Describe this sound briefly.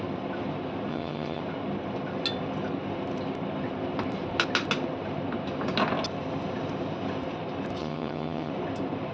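A steady hum runs under the kitchen.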